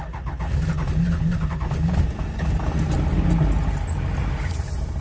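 1996 Cummins 12-valve inline-six diesel catching on a below-freezing cold start, block heater plugged in overnight. It fires right away and holds a steady fast idle with a low rumble, heard from inside the cab.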